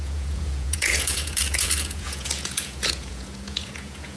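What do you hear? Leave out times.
Slime being handled by hand: sticky squelches and crackling clicks as clear glitter slime is worked and a pink shimmer slime is pulled from its tub and stretched. The clicks come scattered.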